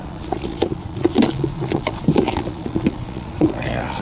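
Irregular light clicks and knocks of objects being picked up and handled, about a dozen, the sharpest about one and a half seconds in.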